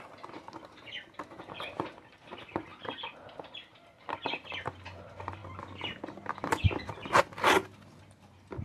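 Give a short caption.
Fingers pressing and a fingernail scratching at the perforated cardboard backing of a battery blister pack, with irregular crackles, scrapes and taps of the card and plastic as it is worked open.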